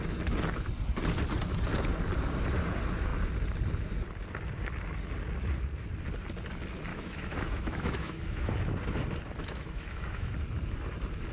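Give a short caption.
Mountain bike ridden along a dirt trail: wind rushing over the action camera's microphone, with steady tyre rumble and scattered knocks and rattles from bumps.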